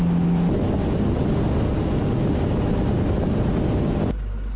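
Motorboat running at speed: a steady engine drone under heavy wind rushing over the microphone. A little past four seconds in the sound changes abruptly to a quieter, lower, steadier engine hum.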